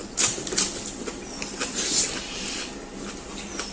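People eating by hand: chewing and lip smacks, with a scatter of short soft clicks as fingers mix rice and food on steel plates.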